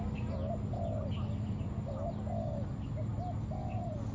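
Spotted doves cooing: a steady run of short, low coo notes, one after another, with faint higher chirps of small birds above them.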